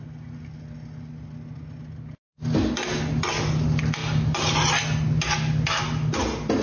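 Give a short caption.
A metal spatula scrapes and clinks against a ceramic plate as cooked rice is served.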